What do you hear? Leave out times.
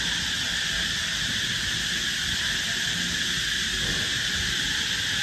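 Steady high-pitched chorus of insects, even throughout.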